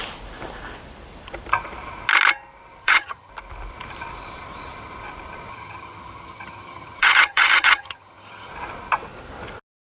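Camera shutter firing in short rapid bursts: two bursts a couple of seconds in, then three close together about halfway through, over a faint steady hum.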